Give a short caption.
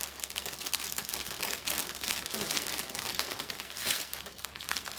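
Small clear plastic bags of diamond painting drills crinkling as they are picked up and handled, with irregular crackles throughout.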